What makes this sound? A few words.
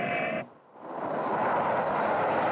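jet engine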